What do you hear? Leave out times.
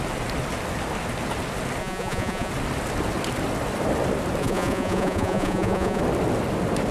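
Steady rain with rolling thunder.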